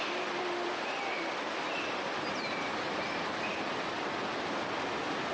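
Steady outdoor rushing noise at an even level, with a few faint, short high chirps scattered through it.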